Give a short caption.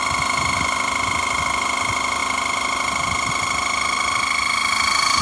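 Hydraulic pump driving a portable track pin press runs with a steady high whine while pressing a pin out of a crawler dozer's track link.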